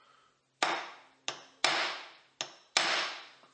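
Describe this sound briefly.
Small hammer tapping a link pin into a 1911-pattern pistol barrel's link.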